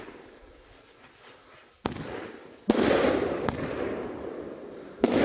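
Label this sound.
firework cake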